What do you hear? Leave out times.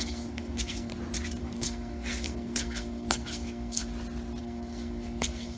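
Tarot cards shuffled by hand: an irregular string of short, soft clicks and slaps, over a steady low hum.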